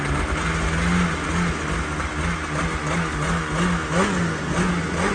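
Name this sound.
snowmobile engine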